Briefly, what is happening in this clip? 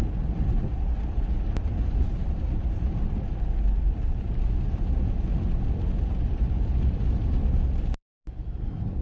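Steady low rumble of road and engine noise from a vehicle driving on a rain-wet highway, heard from inside the cab.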